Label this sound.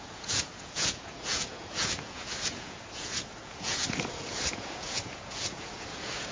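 horse brush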